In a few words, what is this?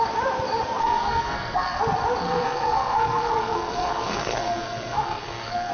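gunshot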